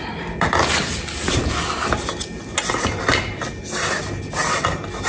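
Rubbing, scraping and small clicks of a spiral compact fluorescent bulb being twisted into a softbox's lamp socket by hand, with a sharper click about three-quarters of a second in.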